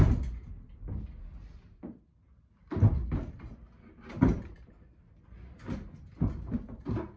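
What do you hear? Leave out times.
A series of loud wooden thumps and knocks with rattling between them as a Trek Marlin 5 mountain bike rolls over a plywood shed floor and ramp.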